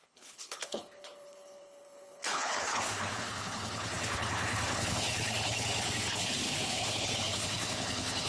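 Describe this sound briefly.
Polaris Sportsman XP 1000 ATV's 952 cc twin-cylinder engine being started just after its cracked exhaust was welded. A few clicks and a short whine come first.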